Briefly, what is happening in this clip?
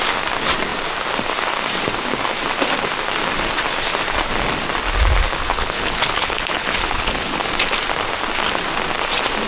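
Steady rain falling on leaves and ground, with many sharp close drop ticks scattered through it.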